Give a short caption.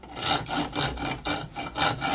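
A hand file rasping back and forth along the rusty haft of an antique hammer axe.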